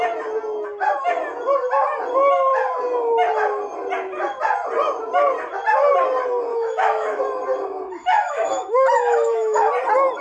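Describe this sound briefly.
Several German Shepherds howling together, long falling howls overlapping one another.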